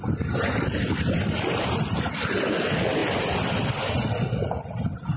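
Small waves washing onto a sandy, pebbly shore, with wind buffeting the microphone.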